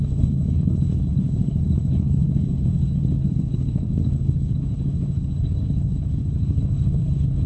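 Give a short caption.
Helicopter rotor and engine noise heard inside the cabin: a steady low drone with a fast, even pulsing, and a faint steady high whine above it.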